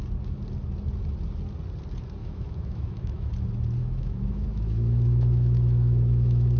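Car interior sound while driving on a wet road: engine and tyre noise as a steady low hum. About four to five seconds in, the engine note rises a little in pitch and gets louder as the car picks up speed.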